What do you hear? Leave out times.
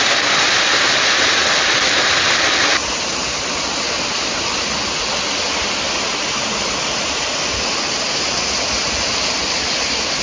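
Steady splashing hiss of a small waterfall trickling down a rock face, with no other distinct sounds.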